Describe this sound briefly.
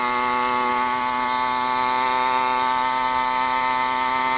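Small engine of a motorized bicycle under way.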